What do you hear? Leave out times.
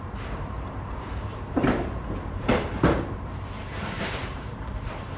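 Grocery items being pulled out of plastic shopping bags: a few dull knocks and thuds as a box is set down on a tile floor, and plastic bags rustling.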